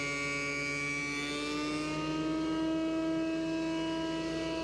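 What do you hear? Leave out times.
Benchtop jointer's motor running with a steady high whine as a wenge board is fed across the cutterhead.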